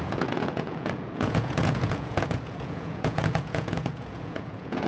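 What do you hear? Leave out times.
Aerial fireworks shells bursting in a rapid, overlapping barrage of sharp bangs and crackles.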